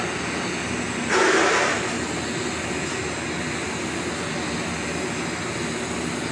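TIG welding arc burning steadily: an even hiss with a faint underlying hum, and a brief louder rush of noise about one and a half seconds in.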